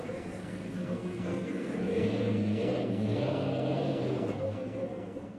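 Engine of a tall lifted pickup truck pulling away, revving up about two seconds in, then fading as the truck drives off.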